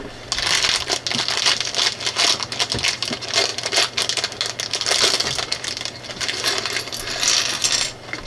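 A LEGO plastic polybag crinkling as it is handled and shaken open, with small LEGO pieces clattering out onto a wooden tabletop. The crackling and clicking is dense and almost constant.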